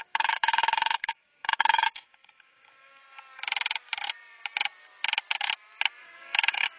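Claw hammer driving nails into a wooden frame: sharp ringing strikes in quick bunches, with short pauses between.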